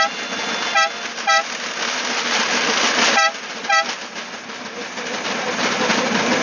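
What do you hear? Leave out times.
Homemade rail draisine running along the track with a loud steady running noise.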